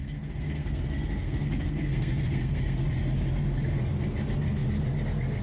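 A motor vehicle engine running steadily at idle with a low, even rumble. It fades in at the start and fades out at the end.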